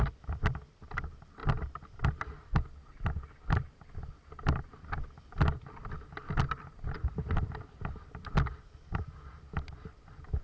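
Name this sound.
clicks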